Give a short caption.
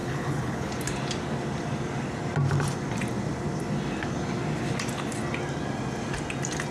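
Raw chicken breasts tipped from a plastic container into a slow cooker's crock and moved about by hand.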